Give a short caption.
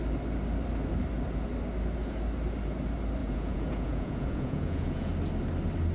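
Volksbus 17.230 OD Euro V diesel bus engine idling with a steady low rumble.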